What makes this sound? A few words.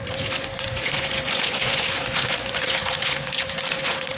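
plastic bag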